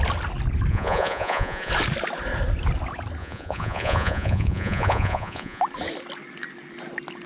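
Small wind-driven waves lapping and splashing close by, with wind rumbling on the microphone through the first five seconds or so.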